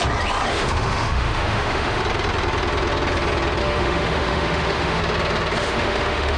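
A fishing boat's inboard marine engine, started on two batteries wired in series after about two months unused, fires up almost at once about a fifth of half a second in and then runs steadily.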